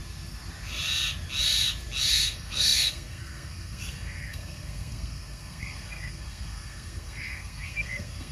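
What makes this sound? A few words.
crow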